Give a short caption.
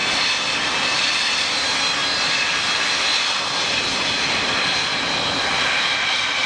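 Pratt & Whitney JT8D turbofan engines of a Boeing 727 freighter running steadily: a dense jet roar with several high whining tones on top.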